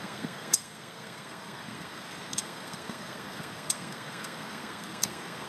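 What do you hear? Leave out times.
Light metallic clicks and clinks as bolts are threaded by hand through the turbo outlet pipe and its gasket into the turbine housing, with the threads catching on the gasket. The clicks are irregular, about half a dozen.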